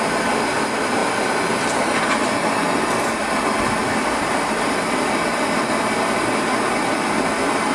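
Propane torch flame burning with a steady, even hiss, heating a galvanized steel wire toward red hot to harden it.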